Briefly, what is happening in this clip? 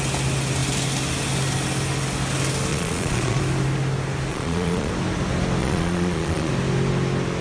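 Plastic recycling line running steadily: a constant electric-motor hum under the hiss of water sprays from the flake-washing tank.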